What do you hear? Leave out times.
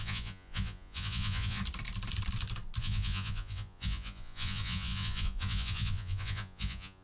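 Typing on a computer keyboard: a fast, continuous run of key clicks with a few brief pauses.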